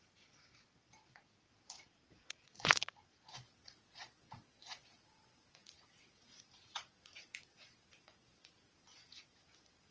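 Blue PVA-glue and borax slime being squeezed and kneaded in the hands, giving off irregular small sticky clicks and pops, the loudest about three seconds in.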